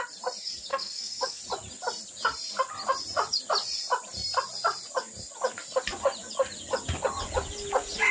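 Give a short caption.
A brood of chicks peeping rapidly and continuously, with a mother hen clucking among them.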